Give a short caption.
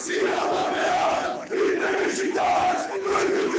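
A large crowd of football supporters chanting loudly in unison, the same sung phrases repeated over and over in a steady rhythm.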